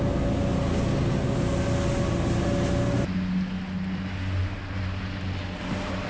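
Suzuki outboard motor running with the boat under way, with wind and rushing water over the engine note. About three seconds in the sound changes abruptly to a steadier, lower engine hum.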